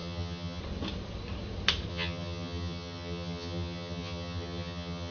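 A few light, sharp clicks and taps of small plastic parts being handled, the loudest about one and a half seconds in, over a steady low background hum.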